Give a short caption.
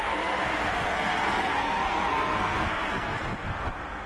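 Wind buffeting the camera microphone in uneven gusts, a low rumble through most of the stretch.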